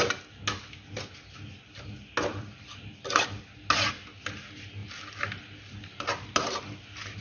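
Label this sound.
stirring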